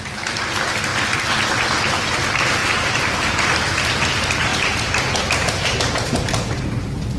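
Audience applauding: the clapping builds in the first second, holds steady, and dies away about a second before the end.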